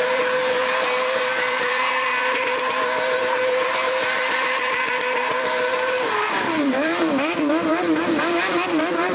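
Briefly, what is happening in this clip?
Stunt motorcycle engine held at high, steady revs while its rear tyre spins in a smoky burnout.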